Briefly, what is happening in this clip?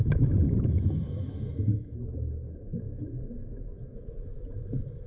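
A scuba diver breathing through a regulator, heard underwater.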